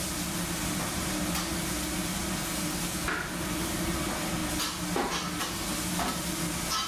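A metal spatula scraping and clanking against a hot flat-top griddle as cooked vegetables are scraped up, with sizzling throughout. There are several short sharp scrapes in the second half, over a steady hum.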